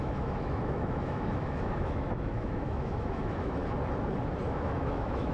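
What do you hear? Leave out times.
Miniature park train running steadily along its track, heard from an open-sided passenger car: a continuous rumble and rattle of the cars on the rails, with a few faint ticks.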